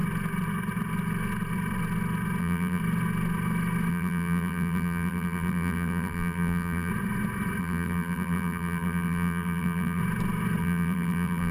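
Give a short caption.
Engine of the vehicle carrying the camera, running steadily at cruising speed under wind and road noise, with a held engine note and no gear changes or big revs.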